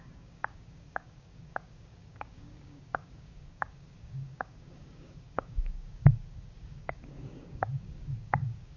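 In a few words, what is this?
microphone windscreen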